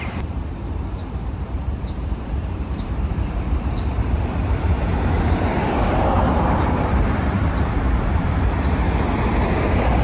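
Road traffic on a city street: cars passing with a steady low rumble, growing louder in the second half as vehicles pass close. Faint short high chirps come about once a second.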